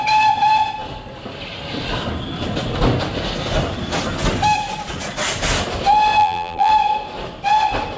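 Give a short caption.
A steam whistle on the Puffing Devil replica steam carriage blowing about ten short blasts on one steady pitch, some in quick runs of two or three, over rough street noise.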